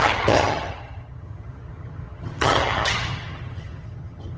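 Two sharp cracks of a Monsta APS composite slowpitch softball bat hitting softballs, about two and a half seconds apart, each followed a moment later by a second, slightly quieter impact.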